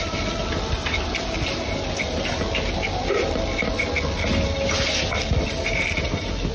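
Hands pressing and patting a pork fillet into a bowl of dry breadcrumbs: irregular soft crackles and pats as the crumbs are pushed onto the meat, over a faint steady hum.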